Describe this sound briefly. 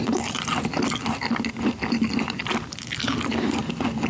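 Close-miked biting and chewing of a chocolate shell-shaped macaron, thick with chocolate cream: a steady run of small crisp crunches from the shell and wet mouth clicks.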